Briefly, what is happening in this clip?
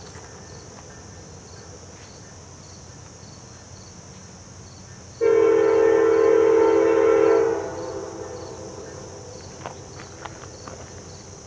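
Diesel locomotive air horn sounding a chord of several tones in three blasts.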